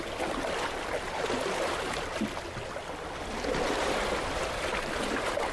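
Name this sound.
ocean waves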